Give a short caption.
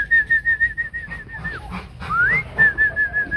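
A person whistling to call Rottweiler puppies.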